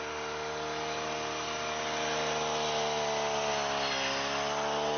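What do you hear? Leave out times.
Petrol brush cutters running while cutting grass. The nearest engine holds a steady note that dips in pitch and recovers several times.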